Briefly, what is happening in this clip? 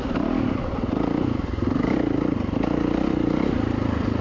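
Yamaha YZ450FX four-stroke single-cylinder dirt bike engine running under load while trail riding, its revs rising and easing with the throttle, with clatter and scraping from the bike over the rough ground. It is heard from the rider's helmet camera.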